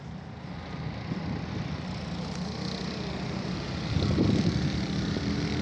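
Heavy trucks' diesel engines working hard up a steep mountain grade: a steady low drone that swells a little about four seconds in.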